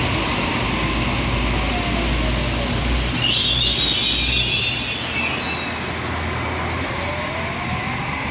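Double-deck electric suburban train running past a platform with a steady rumble. A brief high metallic squeal of the wheels on the rails sounds about three and a half seconds in. A faint whine rises in pitch near the end.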